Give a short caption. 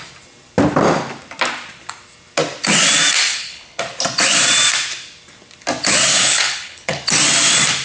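Power drill fitted with a 5/16-inch nut driver, backing sheet-metal screws out of a gas forge's steel housing.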